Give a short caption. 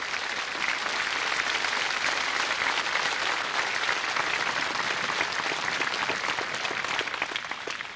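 Large crowd applauding.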